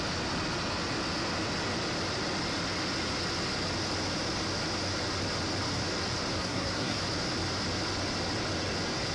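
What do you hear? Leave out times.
Steady drone of a propeller aircraft's engines and propellers heard inside the cockpit during the approach.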